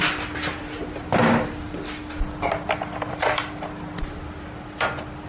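Sharp plastic clicks and knocks of a power plug being handled and pushed into a power strip socket, with a sharp double click about three seconds in. A louder rustling thump comes about a second in, and a faint steady hum runs underneath.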